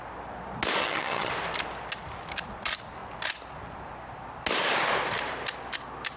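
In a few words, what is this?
shotgun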